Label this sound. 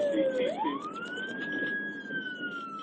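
police siren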